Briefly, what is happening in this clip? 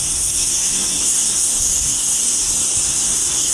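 A steady high-pitched hiss throughout.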